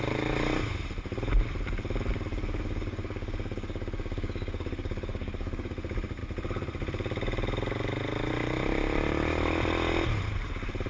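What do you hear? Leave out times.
KTM 390 Duke's single-cylinder engine riding through the gears.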